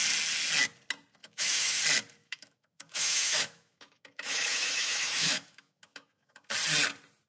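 Cordless electric ratchet spinning transmission pan bolts in through a neoprene gasket, in six short bursts of about a second each with pauses between.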